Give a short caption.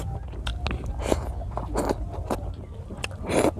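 Close-miked mouth sounds of a person eating pork liver igado and rice by hand: chewing and lip smacks, heard as many irregular short clicks with a few louder smacks.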